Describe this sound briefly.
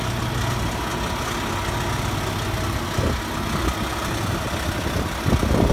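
Heavy truck idling with a steady low rumble.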